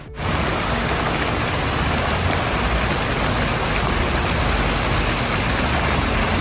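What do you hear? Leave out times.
Decorative fountain jets splashing down into a shallow pool: a steady, even rush of falling water.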